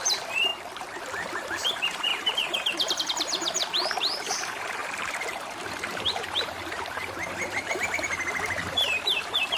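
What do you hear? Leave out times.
Canary singing phrase after phrase of fast repeated notes and quick upward-sweeping whistles, over a steady trickle of running water.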